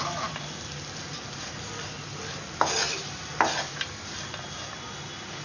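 Wooden spatula stirring leafy greens and grated coconut in a nonstick frying pan over a faint sizzle. Two sharp scrapes or knocks of the spatula against the pan, a little under a second apart, about two and a half seconds in, are the loudest sounds.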